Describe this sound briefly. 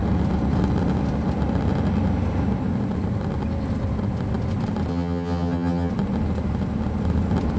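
The Caterpillar C13 diesel and drivetrain of a 2007 MCI D4500CL coach, heard from on board while under way, the engine note shifting in pitch as it drives.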